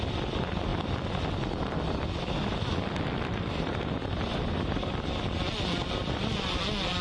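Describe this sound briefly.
Heavy wind buffeting on the microphone, a rough, rumbling rush with irregular gusts.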